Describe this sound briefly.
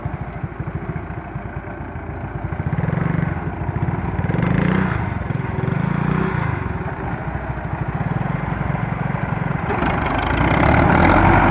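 Belarus 510 tractor's four-cylinder diesel engine pulling a fully loaded trolley.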